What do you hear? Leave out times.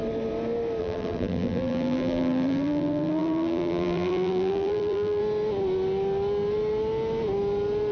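Kawasaki Ninja ZX-10R superbike's inline-four engine at full throttle, heard from the rider's helmet over wind rush: its pitch climbs in steps through several upshifts, holds high and steady on a flat-out stretch.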